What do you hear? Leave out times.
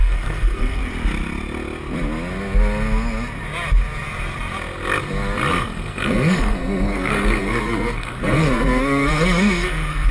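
Motocross bike engine heard from on board while it is ridden round a dirt track. The engine revs up and drops back again and again with the throttle, over a low rumble.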